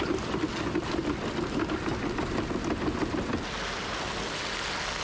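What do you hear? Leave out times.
Tracked excavator-based logging machine driving past on gravel, its diesel engine running under a dense clanking clatter from the tracks.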